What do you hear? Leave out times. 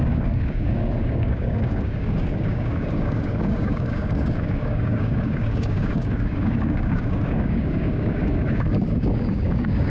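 Steady rumble of an electric mountain bike's knobby tyres rolling over a dirt and gravel trail, mixed with wind buffeting the bike-mounted action camera's microphone.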